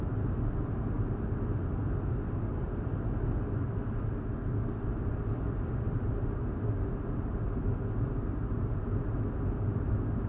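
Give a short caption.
Steady road noise of a 2015 Hyundai i20 driving at an even pace, heard from inside the cabin: a low, unchanging rumble of engine and tyres.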